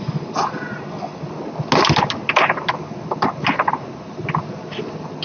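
Foosball play on a Tornado table: sharp clacks of the ball being struck by the plastic men and knocking against the table, with a quick flurry about one and a half seconds in and more scattered knocks after.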